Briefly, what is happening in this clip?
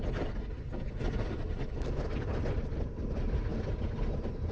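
Riding noise from a bicycle on the move: wind rumbling on the microphone, with the bike rattling and clicking over an uneven path.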